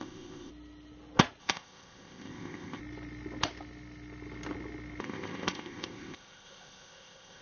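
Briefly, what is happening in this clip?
Record player's turntable motor humming steadily while the lever linkage of its automatic mechanism clicks and clacks several times.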